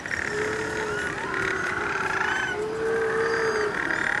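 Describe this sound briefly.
A breeding colony of little penguins calling at night: many birds at once, with overlapping calls that rise and fall in pitch.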